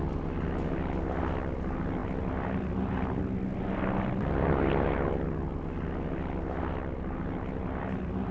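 Propeller aircraft engine droning steadily overhead, its tone swelling and easing slightly.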